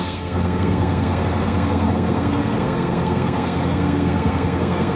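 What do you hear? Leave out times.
A train running: a steady diesel engine drone with occasional clicks of wheels on the rails.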